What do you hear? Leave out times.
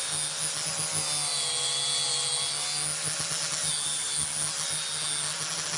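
Angle grinder with a wire cup brush running against a cast iron fly press frame to strip rust.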